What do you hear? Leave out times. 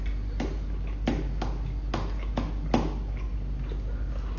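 Chewing crunchy KFC fried chicken: quiet chewing with a handful of sharp crunches.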